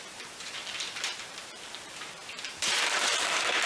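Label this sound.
parchment paper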